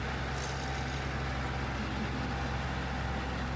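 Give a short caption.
Komatsu PC120 excavator's diesel engine running steadily.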